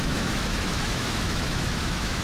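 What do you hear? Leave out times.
Heavy rain falling steadily, with rolling thunder.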